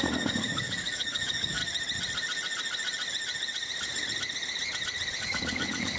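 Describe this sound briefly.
Kolecer, a wooden wind propeller on a tall bamboo pole, spinning in the wind and giving off its shrill, steady whine (the 'ngereng') with a fast flutter.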